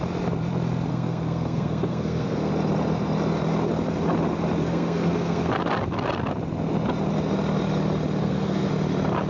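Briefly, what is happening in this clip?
Motorcycle engine running steadily under way, a constant drone with wind rushing over the microphone.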